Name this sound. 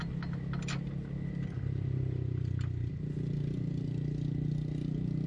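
engine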